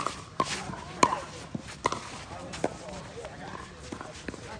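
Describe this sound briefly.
Pickleball rally.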